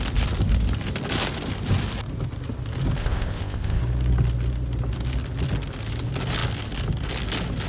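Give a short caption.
Heavy rain hitting a car's windshield and roof, heard from inside the moving car: a dense stream of drop ticks over the low rumble of the car on the wet road.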